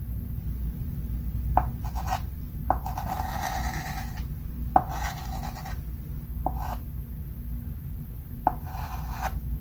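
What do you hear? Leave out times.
Chalk pencil writing on a chalkboard: faint, short scratchy strokes.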